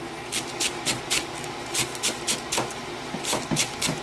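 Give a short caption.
Kitchen knife mincing a green-onion stalk on a plastic cutting board.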